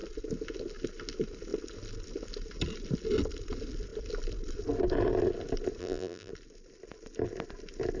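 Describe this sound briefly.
Muffled underwater sound picked up by a camera in its waterproof housing.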